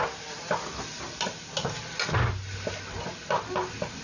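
Food sizzling in a hot pan while a utensil stirs it, with sharp clicks and scrapes of the utensil against the pan and one heavier knock about two seconds in.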